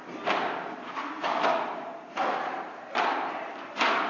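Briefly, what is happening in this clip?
Padel rally.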